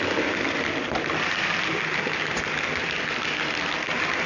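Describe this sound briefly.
Model train of red freight wagons behind a model steam locomotive rolling past on the track: a steady rolling rattle of small wheels on the rails, full of fine clicks and a few sharper ticks, loudest as the wagons pass close.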